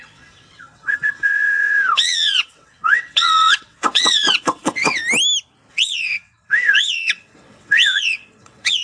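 Rose-ringed parakeet whistling and calling: a held whistle about half a second in, then a string of loud calls roughly one a second, each bending up and down in pitch, with sharp clicks among them.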